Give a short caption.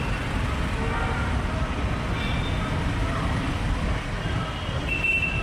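Busy city street traffic: a steady rumble of passing vehicles, with short horn toots now and then and faint voices in the background.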